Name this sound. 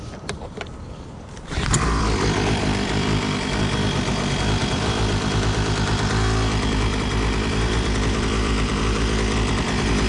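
outboard motor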